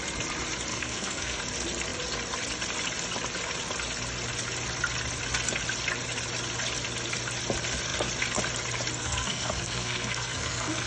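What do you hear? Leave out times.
Lumpia (Filipino spring rolls) deep-frying in a pot of oil at 350°F: a steady sizzle and bubbling with scattered small pops.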